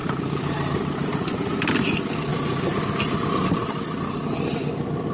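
Boat's outboard motor idling steadily, with a few brief knocks.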